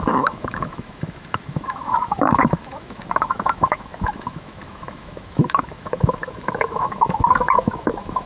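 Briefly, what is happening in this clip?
Underwater sound through a camera housing.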